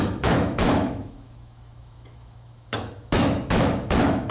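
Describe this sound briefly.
Hammer nailing a blue plastic electrical box to an overhead wooden ceiling joist. A few blows come first.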